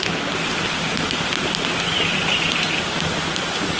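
Wood campfire of split logs and leafy green twigs crackling: sharp pops and snaps at irregular intervals over a faint steady hiss.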